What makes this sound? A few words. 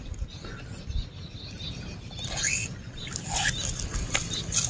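handling rustle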